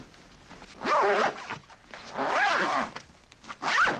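A man's strained, rasping gasps, each with a groan that bends in pitch, three of them in a row, the last and loudest near the end.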